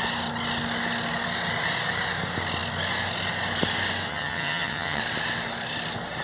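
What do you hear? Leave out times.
Steady outdoor chorus of birds chattering in the trees.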